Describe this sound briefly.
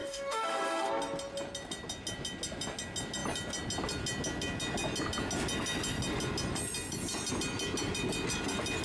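Fillmore & Western passenger train rolling through a grade crossing, its cars' wheels clattering over the rails while the crossing bell keeps ringing.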